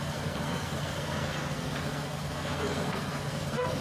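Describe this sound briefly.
Truck engine idling steadily under a truck-mounted tree spade.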